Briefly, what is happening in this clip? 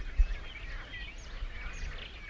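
Dawn chorus of many small songbirds.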